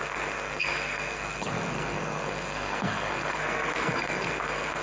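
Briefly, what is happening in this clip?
Table tennis rally: the celluloid ball clicking sharply off rackets and table at irregular intervals.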